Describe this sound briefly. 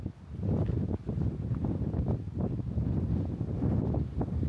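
Wind buffeting the microphone: a gusty low rumble that swells and fades.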